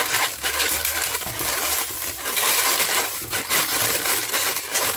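Hands bending an inflated orange 260 latex modelling balloon into a curl, the latex rubbing under the fingers with many small uneven handling noises.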